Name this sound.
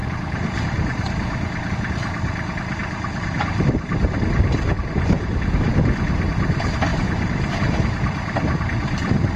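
tractor engine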